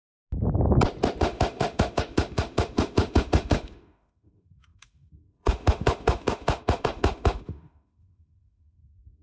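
Rapid semi-automatic gunfire from a handgun at a shooting range. It comes in two fast strings of about six or seven shots a second: close to twenty shots, a pause of nearly two seconds, then about ten more.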